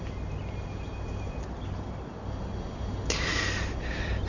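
A man breathing in heavily as he becomes tearful, a long breathy intake about three seconds in and another near the end, over a low steady room hum.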